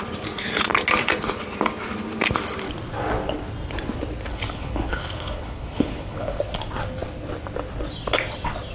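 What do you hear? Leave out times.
Someone biting and chewing imarti, the fried sweet soaked in sugar syrup: repeated short crunches and wet mouth sounds.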